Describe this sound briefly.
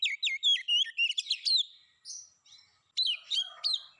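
Male oriental magpie-robin singing.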